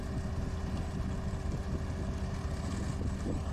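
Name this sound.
tomato harvester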